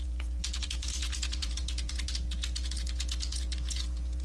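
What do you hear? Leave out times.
Computer keyboard typing in bursts of rapid keystrokes with short pauses between them, over a steady low electrical hum.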